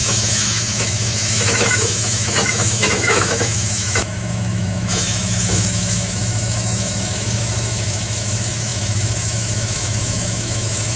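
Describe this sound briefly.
Ginger, garlic and sliced red onion sizzling in oil in a metal pot, stirred with a silicone spatula, with a few bouts of scraping against the pot. A steady low hum runs underneath.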